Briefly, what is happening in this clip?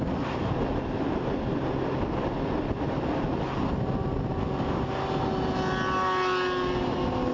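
Heavy wind rush over the microphone with a sport motorcycle's engine running at riding speed underneath.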